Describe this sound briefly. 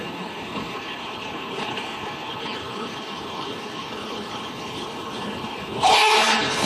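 Fire engine's diesel engine running as it pulls out of the firehouse.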